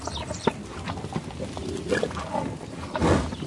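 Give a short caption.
A herd of water buffalo swimming in a river: irregular splashing and animal sounds.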